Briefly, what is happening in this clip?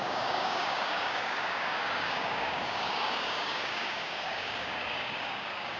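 A steady rushing noise with no distinct tones or knocks.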